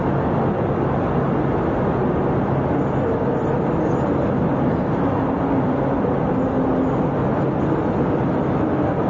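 Steady hum of idling vehicle engines over a constant wash of background noise, with no sudden events.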